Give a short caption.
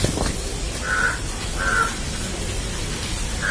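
Crows cawing, faint: a quick run of about five short caws.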